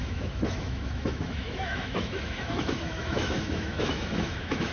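Amtrak passenger cars rolling past on the track below, their wheels clicking irregularly over the rail joints over a steady low rumble.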